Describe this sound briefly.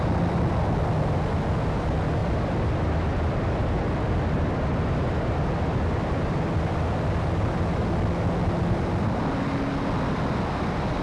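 Steady rush of wind over the onboard camera of a model P-51 Mustang in flight, mixed with the drone of its motor and propeller.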